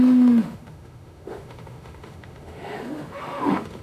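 Mini LaMancha goat bleating close by: one loud, short bleat right at the start, held level and dropping at the end, then a fainter bleat that rises and falls in pitch near the end.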